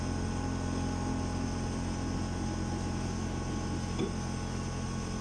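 Sirona inLab MC XL dental milling unit humming steadily while it runs its automatic calibration, with one short click about four seconds in.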